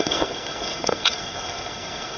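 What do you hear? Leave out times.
Underwater sound picked up by a diver's camera: a steady hiss with scattered sharp clicks.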